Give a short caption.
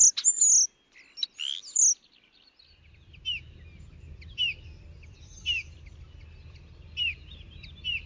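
A common starling singing a varied stream of whistles, chirps and gliding notes.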